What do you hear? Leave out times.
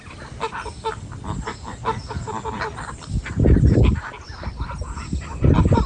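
A flock of domestic geese calling as they walk, a steady run of short honks and chattering calls.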